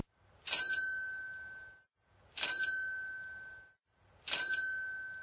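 Bicycle bell rung three times, about two seconds apart, each ring fading away over about a second.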